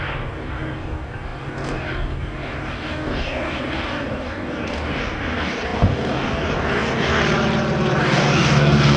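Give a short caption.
Focke-Wulf Fw 44 J Stieglitz biplane's seven-cylinder Siemens-Halske Sh 14 radial engine and propeller running steadily in a display flypast.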